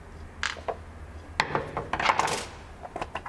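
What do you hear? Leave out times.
Plastic and metal clicks and clatter as a screwdriver works on a plastic outboard remote-control box and its cover is lifted off and handled.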